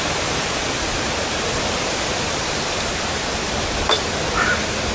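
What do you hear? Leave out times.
Steady outdoor background hiss.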